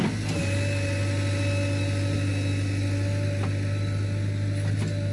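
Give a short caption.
JCB 3DX Eco Xpert backhoe loader's 49 hp diesel engine running steadily under working load, with a steady whine above it. Scattered short knocks and scrapes come as the backhoe bucket digs and moves soil.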